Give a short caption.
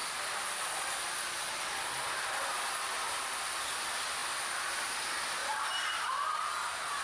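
Electric bumper cars driving around the rink.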